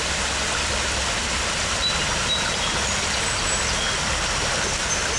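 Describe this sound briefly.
Steady rush of a shallow river flowing over rocks, with a few short high chirps and a couple of sharp clicks.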